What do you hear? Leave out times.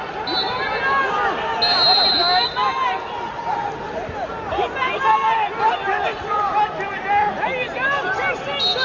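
Arena crowd noise: many voices shouting and chattering over one another.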